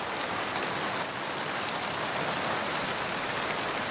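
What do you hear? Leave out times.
Rain falling steadily: a dense, even hiss of a downpour.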